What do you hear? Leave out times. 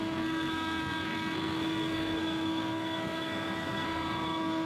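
Gas-engine stand-on leaf blower running steadily and loud, a constant whine over the engine and the rush of air.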